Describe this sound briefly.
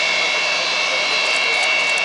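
Antonov An-225 Mriya's Progress D-18T turbofan engines running on the ground.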